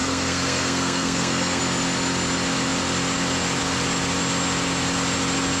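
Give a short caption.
A Detroit Diesel 4-53T, a turbocharged four-cylinder two-stroke diesel, running loud and steady on an engine dynamometer during a test run on diesel fuel with water-methanol injection. A faint high whine rides on top and climbs slowly in pitch.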